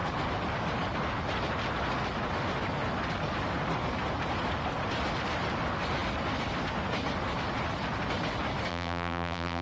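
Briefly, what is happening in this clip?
Steady running noise of an Indian Railways passenger express coach at speed, heard from its open window: wheels on the rails and air rushing past.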